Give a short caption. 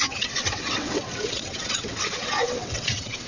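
A dry sand-cement lump crunching and crumbling in bare hands, grit crackling and loose grains pattering down into a clay pot.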